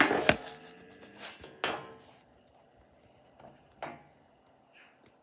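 A few knocks and clatters from handling the plastic fan housing, loudest just after the start, then a small PC cooling fan running quietly on low speed with a faint steady whine.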